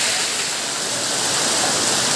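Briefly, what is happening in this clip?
Heavy rain falling steadily on trees and a roof, running off the eave in streams.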